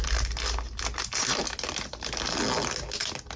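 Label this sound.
card pack wrapper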